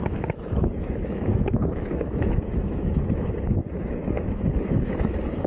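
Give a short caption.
Heavy wind buffeting an Insta360 camera's microphone on a fast mountain-bike ride, with scattered knocks and rattles from the bike running over rough trail.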